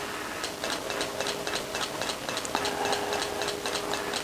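Icom IC-7300 transceiver's transmit/receive relay clicking rapidly and faintly, about four clicks a second, as its SWR graph function keys the transmitter step by step across the 15 m band in 10 kHz steps.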